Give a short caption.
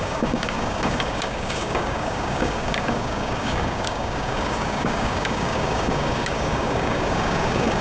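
Steady hiss of a busy street-food stall kitchen with frequent sharp clinks and knocks of utensils.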